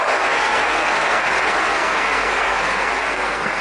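Audience applause: a steady patter of clapping that slowly fades away.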